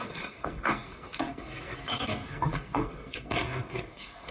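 Metal chopsticks and tongs clicking and scraping irregularly against a wide pan and dishes while food is picked up.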